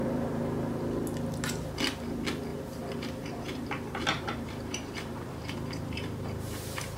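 A person chewing a large Sapporo flightless grasshopper (Sapporo fukibatta) simmered as tsukudani, with small irregular crackles and clicks as it is bitten and chewed. A faint steady hum runs underneath.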